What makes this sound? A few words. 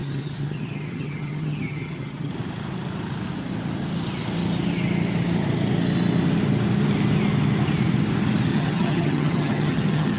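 traffic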